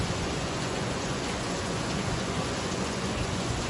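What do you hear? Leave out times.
Heavy rain falling steadily on roofs and pavement, an even hiss.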